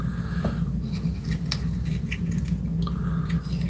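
Small scissors faintly snipping a slit in a leathery snake eggshell, opening the egg at hatch time, in a few soft, scattered clicks over a low steady hum.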